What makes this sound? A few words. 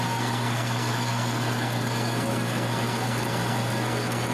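drill press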